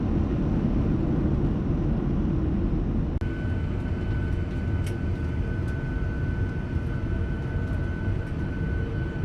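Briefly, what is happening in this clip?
Cabin noise of a Boeing 737-800 with CFM56 engines, heard over the wing: a steady rumble of engines and airflow with a steady whine.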